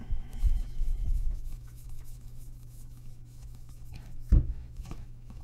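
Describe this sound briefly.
A stack of Bowman baseball cards being thumbed through by hand: faint repeated clicks and slides of card stock as each card is moved to the back.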